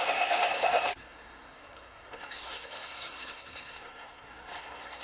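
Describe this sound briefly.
A drill press drives a hole cutter into thick-walled steel tubing, lubricated with cutting oil, making a steady grinding cut.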